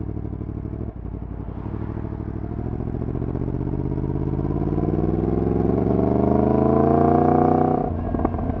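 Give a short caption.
Yamaha MT-10's crossplane inline-four running through a decat full exhaust system, accelerating with the pitch climbing and dipping at each upshift.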